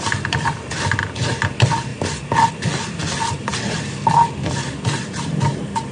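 Wooden spoon stirring orzo as it toasts in hot oil in a coated metal pot. Irregular scrapes and knocks of the spoon against the pot, several of them ringing briefly, over a steady hiss.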